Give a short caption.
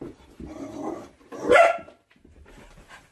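Small dogs barking at their own reflections in a mirror.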